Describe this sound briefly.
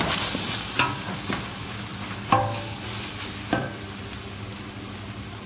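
A wooden spoon stirs and scrapes sliced onions in a large stainless steel pot, knocking against the metal so the pot rings briefly now and then. The onions sizzle softly as they caramelize without oil.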